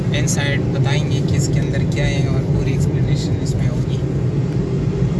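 Steady low rumble of a car's road and engine noise heard from inside the moving car. A voice speaks briefly over it twice.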